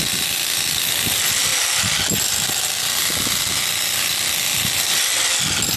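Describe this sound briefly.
Corded electric breaker hammering its chisel into the ground at a fence-post hole, running steadily with a couple of short pauses. Low rumbles of wind buffeting the microphone come and go under it.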